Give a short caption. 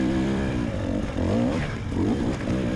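Enduro motorcycle engine heard close up from the rider's point of view, its pitch rising and falling again and again as the throttle is opened and closed.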